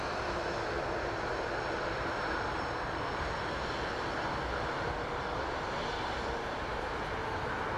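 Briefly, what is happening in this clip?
Jet engine noise of an Airbus A320-family airliner on final approach and landing, a steady even sound with no sudden changes.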